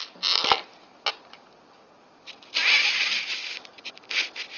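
Handling noise on the recording phone's microphone: a few sharp knocks and clicks, then a longer rubbing scrape about three seconds in and a run of small clicks near the end, as the phone is picked up and moved.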